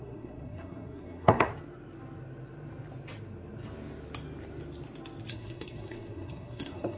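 An egg cracked against the rim of a glass mixing bowl, two sharp knocks about one and a half seconds in, then a spoon beating eggs in the bowl, clinking lightly and irregularly against the glass.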